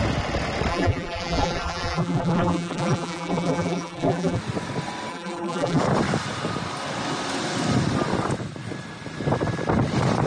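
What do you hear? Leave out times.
A Daswell 3.5 m³ self-loading concrete mixer truck driving over a rough dirt track, its diesel engine running with several loud surges of noise.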